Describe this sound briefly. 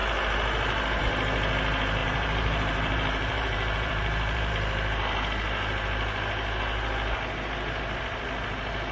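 Mahindra utility tractor's diesel engine running steadily while the front-end loader raises its bucket toward full height.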